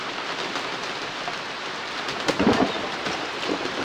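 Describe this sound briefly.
Steady rain with rolls of thunder.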